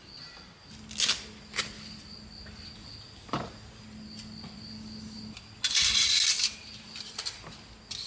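Handling noises at a campsite: a few short knocks and scrapes, then a louder rustle of paper being handled a little past halfway, and another shortly before the end. A faint steady high-pitched insect drone runs underneath.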